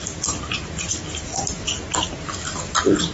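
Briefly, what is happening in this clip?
Chewing gum close to the microphone.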